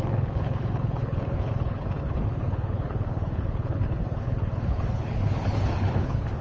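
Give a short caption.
Steady low rumble of a vehicle travelling over a rough, dusty construction road, with wind noise on the microphone.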